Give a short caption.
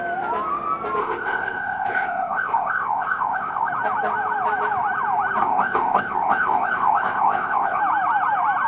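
Several emergency-vehicle sirens sounding together. A wail sweeps slowly up and down.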